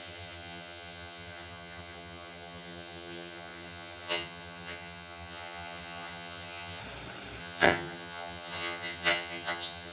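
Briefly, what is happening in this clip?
Fritters frying in hot oil in an aluminium pot, a low steady sizzle, with a metal spoon knocking and scraping against the pot.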